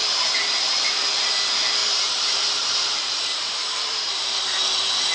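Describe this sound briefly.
Electric angle grinder running under load, its cleaning wheel scrubbing rust off the face of a cast iron lathe faceplate. The motor's whine wavers and sags as the wheel is pressed into the metal.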